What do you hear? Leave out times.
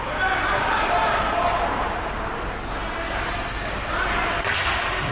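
Ice hockey play: a handful of sharp cracks of sticks and puck striking.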